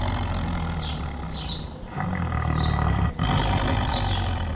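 Tiger growling in long, low rumbles, broken briefly about two seconds in and again just after three seconds.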